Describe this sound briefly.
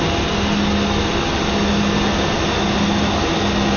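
Cessna 208 Grand Caravan's turboprop engine and propeller running steadily at low power, heard from inside the cockpit as the aircraft taxis.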